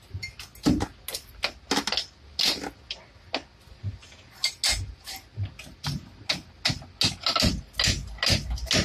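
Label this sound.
brake caliper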